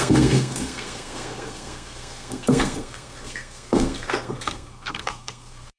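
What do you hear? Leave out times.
Irregular knocks, clicks and rustling from handling recessed light fixtures, metal cans and trim rings in and around a cardboard box.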